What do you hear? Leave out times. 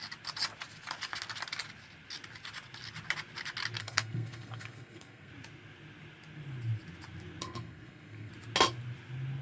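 Small craft scissors snipping and paper rustling, quiet, in scattered clusters of crisp clicks.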